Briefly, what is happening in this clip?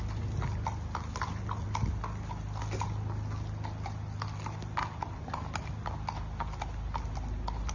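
Hooves of a five-year-old Irish Draught x Thoroughbred mare walking on wet concrete.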